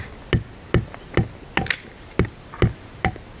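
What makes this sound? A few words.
wooden mallet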